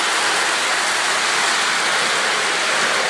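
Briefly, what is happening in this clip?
Lionel O scale model train running on its track: a steady rolling whir.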